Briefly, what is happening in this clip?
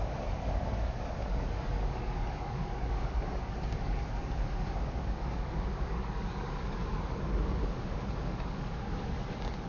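Steady rumble of a vehicle driving, heard from inside the cabin, loudest in the low end.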